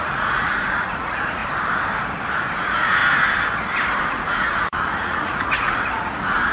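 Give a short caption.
Crows cawing, faint.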